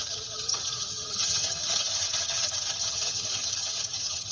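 Chopped ginger and garlic sizzling steadily in hot mustard oil in a pressure cooker.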